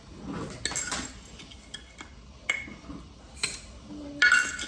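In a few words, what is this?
pouring sugar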